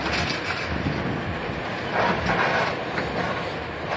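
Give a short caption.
Tracked excavator's hydraulic concrete crusher breaking up reinforced concrete rubble: the diesel engine runs steadily under irregular crunching and scraping of concrete and rebar.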